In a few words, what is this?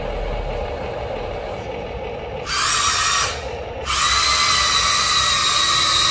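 RC excavator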